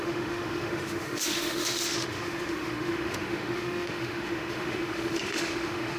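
Steady mechanical hum at one low, even pitch, with a few short sharp clinks about one to one and a half seconds in and again near the end.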